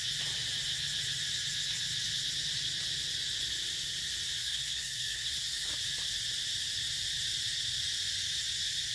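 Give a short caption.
Steady chorus of insects: a continuous high-pitched buzzing drone that holds even, without breaks.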